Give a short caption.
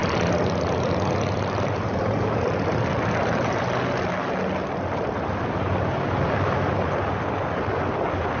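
Motorcycle engines running steadily as a column of bikes rides along, heard from a moving motorcycle, with rushing road and wind noise.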